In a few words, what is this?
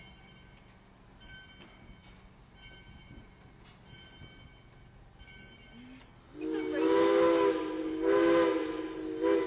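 steam whistle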